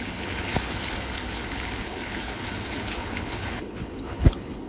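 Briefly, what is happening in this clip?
Chicken fried rice sizzling in a pan while a metal spatula stirs it.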